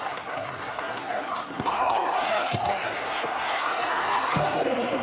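Basketball game sound in a gym: many crowd voices calling and shouting, with a few sharp thuds of the ball bouncing on the hardwood floor about one and a half to two and a half seconds in.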